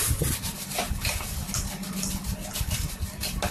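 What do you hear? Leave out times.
Wooden spoon stirring dry puffed rice with masala and chopped vegetables in a stainless steel bowl: repeated, irregular scraping and rustling strokes.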